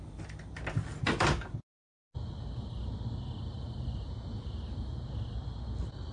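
A few knocks and clatters, the loudest about a second in. After a cut, a steady high chorus of night insects runs over a low rumble.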